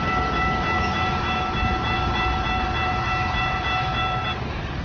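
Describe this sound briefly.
Metra bilevel commuter train pulling out along the platform.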